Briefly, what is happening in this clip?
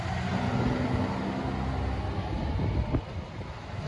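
Diesel semi-truck engines running as the trucks pull trailers past at low speed, one after another.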